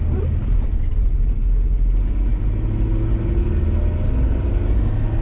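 1994 Ford Explorer's 4.0-litre V6 engine running under load as the truck drives through snow, a steady low rumble with the engine note rising slowly over the last few seconds.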